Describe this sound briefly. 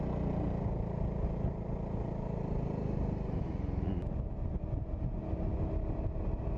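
Motor scooter engine running at road speed, mixed with heavy wind and road noise as picked up by a GoPro mounted on the rider's helmet.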